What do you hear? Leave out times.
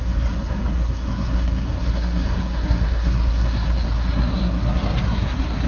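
City traffic going by.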